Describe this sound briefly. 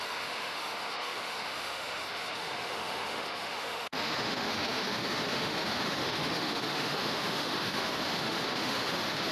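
Muddy floodwater rushing through streets and channels: a loud, steady rush of water.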